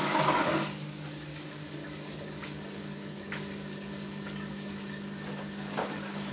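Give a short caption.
Hotpoint-Ariston Aqualtis front-loading washing machine running, a steady hum with scattered light clicks as the drum turns.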